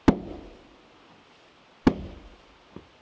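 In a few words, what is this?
sledgehammer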